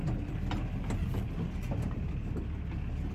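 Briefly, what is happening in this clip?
Vehicle engine running while driving along a bumpy dirt track, heard from inside the cab as a steady low hum.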